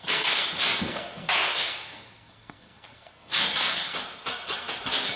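Two bursts of airsoft rifle fire, each a rapid string of sharp cracks lasting about a second and a half, the second starting about three and a half seconds in.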